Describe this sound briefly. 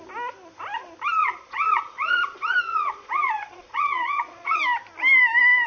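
Six-day-old Lagotto Romagnolo puppies squeaking and whimpering.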